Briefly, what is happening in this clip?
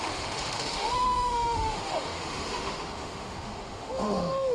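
Mechanical-horse roller coaster car climbing the lift hill: a steady rumbling rattle.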